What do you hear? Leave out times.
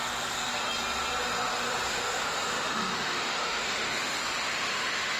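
Power tool motor running steadily, a loud even whirring noise.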